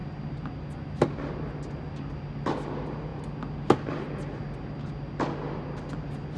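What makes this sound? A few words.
tennis ball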